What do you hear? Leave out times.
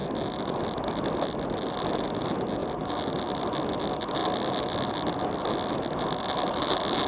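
Steady rush of wind and tyre-on-road noise picked up by an action camera's microphone on a road bike descending at about 40 km/h, with scattered small clicks throughout.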